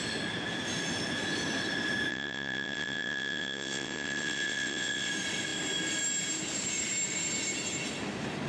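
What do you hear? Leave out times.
Freight train cars rolling past.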